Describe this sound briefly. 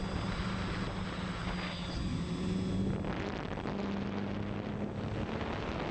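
Propellers and motors of a small radio-controlled aircraft whirring steadily right next to the onboard camera, the hum shifting slightly in pitch as the throttle changes.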